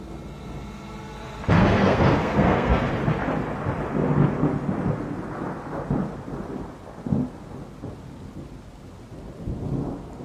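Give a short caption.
Thunder.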